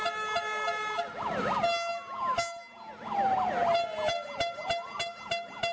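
Protest noisemakers: air horns blaring in long held blasts, with hand-held sirens wailing up and down over them. A rapid run of clicks joins in over the second half.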